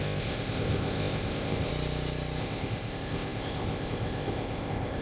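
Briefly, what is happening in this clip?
The steel shell of a sealed AC compressor being power-cut.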